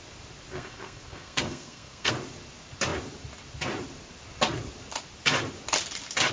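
A cat scratching in the litter of a litter box: about ten short, faint, gritty scrapes at an uneven pace.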